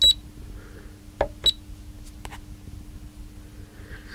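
Two short high beeps from an Agilent U1733C handheld LCR meter, about a second and a half apart, with a click just before the second, as the meter is switched from capacitance to resistance measurement. A faint steady hum lies underneath.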